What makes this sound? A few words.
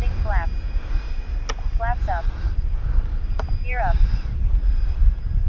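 RC airplane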